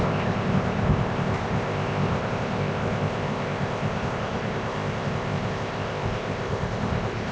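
Fast-flowing floodwater rushing, a steady, unbroken rushing noise.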